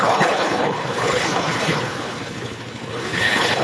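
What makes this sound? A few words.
ATV engine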